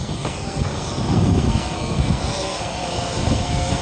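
Blade 350 QX quadcopter's electric motors and propellers whirring steadily over an uneven low rumble.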